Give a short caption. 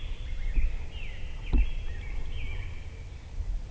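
Wild turkey gobbler gobbling.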